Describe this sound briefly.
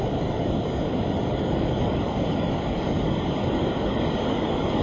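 Ocean surf breaking and washing over a rock ledge: a steady rush of white water, with wind on the microphone.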